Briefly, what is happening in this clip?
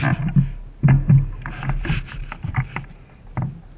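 Clicks, knocks and rattles from a bicycle being handled and set moving, picked up close by a camera mounted on its handlebars.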